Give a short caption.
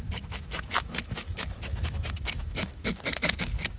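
A knife scraping the scales off a croaker on a plastic cutting board.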